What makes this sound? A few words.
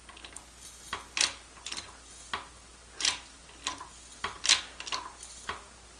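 hydraulic press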